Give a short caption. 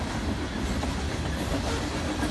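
Coal train's hopper cars rolling past steadily: a loud, continuous rumble of wheels on rail, with irregular sharp clicks and clanks scattered throughout.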